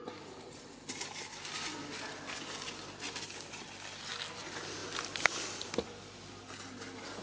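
Dry leaf litter rustling and crackling as macaques move about on it, with scattered light clicks and one sharp click about five seconds in.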